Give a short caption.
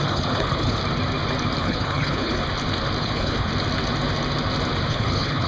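Steady low engine hum under a constant faint hiss.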